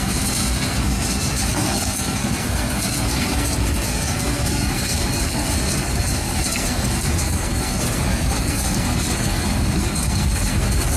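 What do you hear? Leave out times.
Kobelco hydraulic crawler excavator's diesel engine running steadily as the boom and arm are worked.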